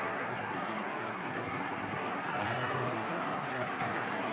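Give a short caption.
Steady low hiss of room and recording noise, with a few faint, brief scratches of chalk drawing lines on a chalkboard.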